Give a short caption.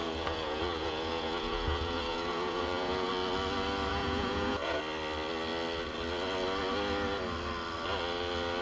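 Yamaha YZ125 single-cylinder two-stroke dirt bike engine, heard from on the bike while riding, its pitch rising and falling again and again as the throttle opens and closes through the gears.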